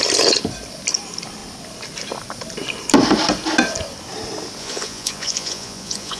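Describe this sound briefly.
Ambuyat (sago starch gel) and fish soup being slurped from a glass bowl with chopsticks.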